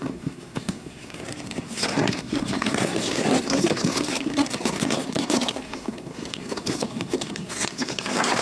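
Sheets of paper being handled and leafed through, a dense irregular rustling and crinkling that grows busier about one and a half seconds in.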